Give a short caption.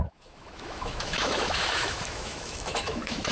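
Underwater sound among fish in a net.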